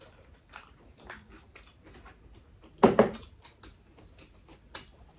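Close-miked eating sounds: soft wet clicks and smacks of fingers scraping mutton gravy from a bowl and mixing it into rice, with one louder knock about three seconds in.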